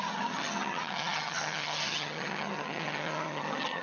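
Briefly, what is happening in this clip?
Car spinning donuts: tyres squealing and skidding while the engine is held at high revs, its pitch rising and falling.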